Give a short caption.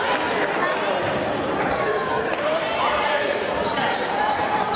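Many voices shouting and talking over one another in a large indoor hall, with a basketball bouncing and short sharp knocks throughout.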